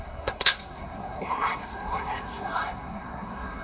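A homemade cup-and-balloon shooter fired once: a sharp double snap about half a second in as the stretched balloon is let go. Then a child's high voice calls out for about a second and a half.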